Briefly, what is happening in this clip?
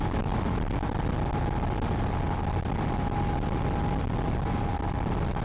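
Royal Enfield Scram 411's single-cylinder engine running flat out at high speed, around 130 km/h, mixed into a steady rush of wind and road noise, with a thin steady whine throughout.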